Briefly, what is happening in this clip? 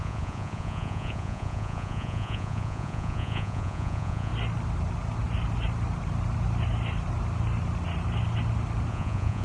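Manual dethatching rake pulled through the lawn in repeated short strokes.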